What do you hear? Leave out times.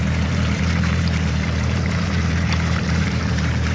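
Tractor engine running steadily while liquid cattle manure pours and splashes out of a tanker's rear spreader bar onto the soil.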